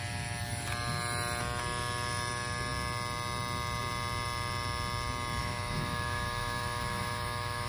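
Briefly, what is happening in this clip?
AVA EP8 wireless rotary tattoo pen running: a steady electric motor buzz.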